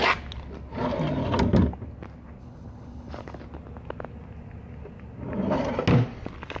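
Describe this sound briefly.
Wooden drawers of a maple vanity cabinet being slid open and pushed shut several times, each stroke a short scraping slide ending in a sharp knock.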